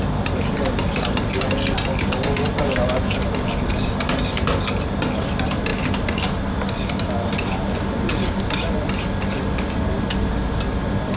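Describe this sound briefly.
Metal spatulas scraping and chopping a half-frozen mixture on a stainless-steel rolled-ice-cream freezing plate, with frequent sharp clicks and taps of metal on metal, over a steady low hum.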